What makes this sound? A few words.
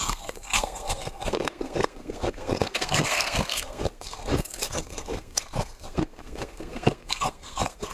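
ice chewing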